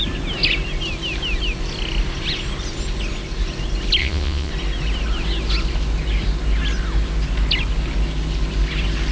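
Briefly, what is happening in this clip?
Birds calling throughout in many short chirps and whistles, over a steady low hum.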